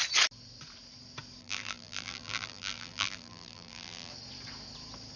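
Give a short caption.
A steady, high-pitched chorus of insects.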